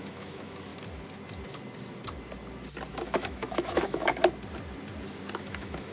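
Hands handling a rubber hose and plastic engine-bay parts: a few single clicks, then a busy stretch of clicking, rattling and rubbing about three to four and a half seconds in.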